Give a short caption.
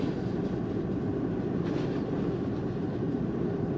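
Airbus A330-300 engines running at taxi idle, heard inside the cabin as a steady low rumble and hum while the airliner taxis, with a few faint clicks and rattles.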